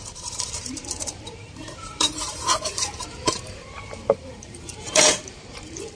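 Tableware and a metal spoon clinking and scraping as chopped chillies are tipped off a plate into a mixing bowl and stirred into shredded chicken and grated vegetables: scattered light clicks, with one sharp knock a little past halfway.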